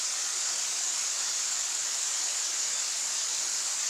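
Waterfall pouring down a rock face, a steady, unbroken sound of falling water.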